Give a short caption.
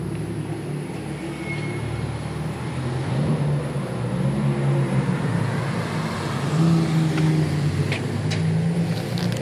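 Car engine running with a steady low note, growing gradually louder as the car draws near.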